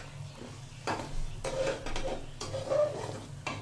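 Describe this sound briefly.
Chicken pieces frying in oil and masala in a metal pan, sizzling, while a steel spoon stirs them with frequent scrapes and clinks against the pan.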